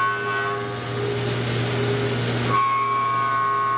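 CNC vertical mill cutting an aluminium cleat under flood coolant: a steady machining whine made of several held tones over a constant low hum, the tones shifting about three seconds in.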